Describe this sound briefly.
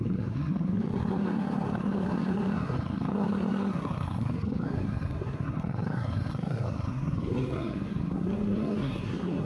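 Motor traffic passing close by: several engines, motorcycles among them, swell and fade in turn over a constant road rumble.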